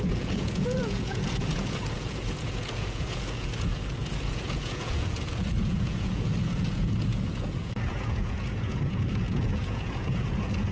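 Rainstorm ambience outdoors: a louder rush of noise cuts off abruptly just after the start and gives way to a steady low rumble.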